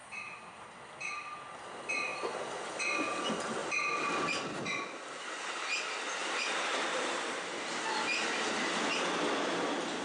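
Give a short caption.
Amtrak Pacific Surfliner train pulling into a station.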